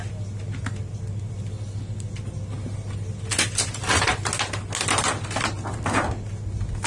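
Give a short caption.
Scattered light clicks and taps of plastic parts as an LED TV's white backlight reflector sheet is worked loose with fingers and tweezers and lifted away.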